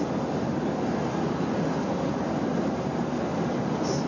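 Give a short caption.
Steady cabin drone of an Airbus A319 in flight: engine noise and airflow over the fuselage, even and unchanging, with a few faint ticks.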